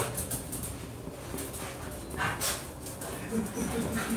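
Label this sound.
dog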